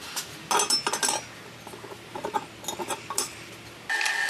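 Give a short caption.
Electric arc welding on steel, a steady crackling hiss with a thin buzzing tone.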